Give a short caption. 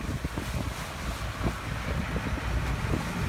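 Wind buffeting the microphone over the rush of wake water along the hull of a motor yacht cruising under way, a steady low rumble with scattered gusts.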